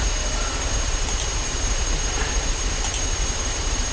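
A few faint, widely spaced computer mouse clicks over a steady low hum.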